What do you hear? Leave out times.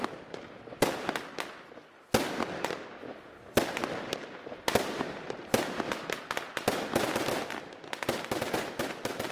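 Blackboxx 'Vogelschreck' firework battery firing: a dense, continuous salvo of rapid, overlapping bangs, starting abruptly.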